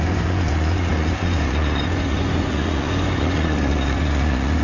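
Small vehicle engine running steadily at a constant pace while driving along a dirt track, with tyre and road noise over a low engine hum; a brief dip in level about one and a half seconds in.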